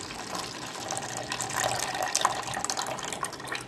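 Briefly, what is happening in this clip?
A stream of water pouring into a stainless steel bowl of ground wheat paste, splashing and frothing.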